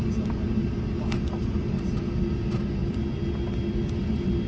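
Cabin noise inside a taxiing Airbus A350-900: a steady low rumble with a constant hum from the idling Rolls-Royce Trent XWB engines and cabin air, with a few faint clicks.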